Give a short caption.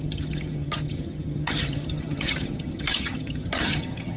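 Metal tongs tossing wet, seasoned raw chicken proventriculus (proben) in a stainless steel tray: irregular clicks and scrapes of metal on metal among squishy sounds of the meat, over a steady low hum.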